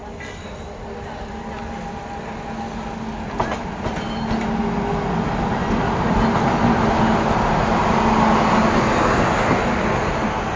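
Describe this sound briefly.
Electric locomotive hauling a passenger train approaching and rolling slowly past close by, its steady hum and wheel-on-rail noise growing louder as it nears and passes.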